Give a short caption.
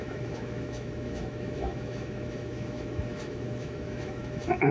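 A faint steady hum with soft, evenly spaced ticking.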